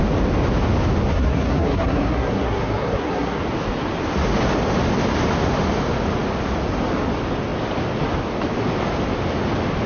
和平里, Chenggong Township - In the wind Dibian
In the wind Dibian, Sound of the waves, Very hot weather
Zoom H2n MS+ XY